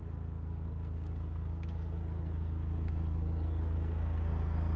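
Narrowboat's diesel engine running steadily at cruising speed, a low even chugging hum that grows slowly louder.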